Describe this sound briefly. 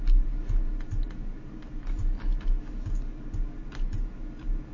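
Irregular clicking and tapping on a computer keyboard.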